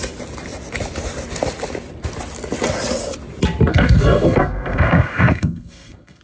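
Unboxing handling noise: paper and cardboard packaging rustling, with a cluster of sharp knocks and thumps about three and a half to five seconds in as the box and phone are jostled, then going quiet.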